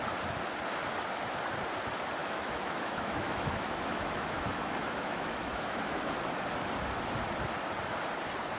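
Fast-flowing river water rushing over rocks: a steady, unbroken rush, with a brief low bump near the end.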